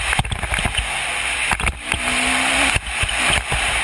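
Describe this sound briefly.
Dirt bike engine under a helmet-mounted camera, its pitch rising and falling again and again as the rider throttles up and eases off along the track. Heavy wind buffeting on the microphone and jolts from the bumps run through it.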